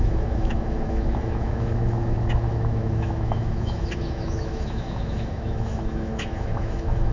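Scattered short chirps of small wild birds, with a quick run of repeated notes about three and a half seconds in, over a steady low hum.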